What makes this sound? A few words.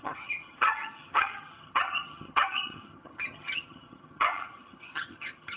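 dog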